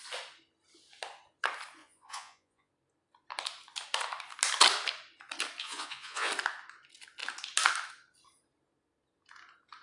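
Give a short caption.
Packaging of a printer print-head cartridge being unwrapped, crinkling and rustling in irregular bursts.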